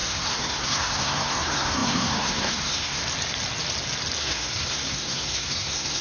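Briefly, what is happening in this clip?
Batter-coated chicken wings deep-frying in oil in a cast iron skillet: a steady crackling sizzle. The frying is still lively, a sign the chicken is still cooking; the noise dies down when it is done.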